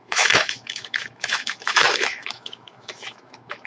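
Plastic trading-card pack wrapper being crinkled and torn open by hand, with cards rustling and sliding against each other, in a run of short irregular bursts loudest about half a second in and again about two seconds in, fading to faint rustles near the end.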